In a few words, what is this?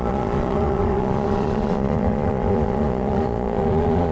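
motorcycle engine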